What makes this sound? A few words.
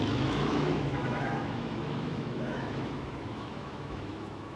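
engine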